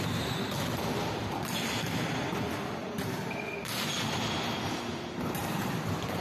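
Volleyballs being struck and bouncing on a hard court floor: a string of sharp slaps and thuds, one every second or two, echoing in a large hall over a steady din of activity.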